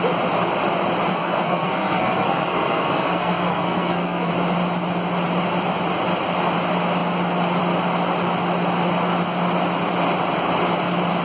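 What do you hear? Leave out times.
Metro train standing at the platform with its doors open, a steady hum and rushing noise of its running equipment.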